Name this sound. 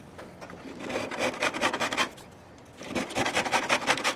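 file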